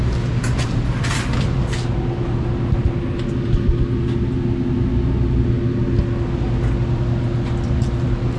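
Diesel engine of a Putzmeister TK70 trailer concrete pump running at a steady speed, with a few short knocks near the middle.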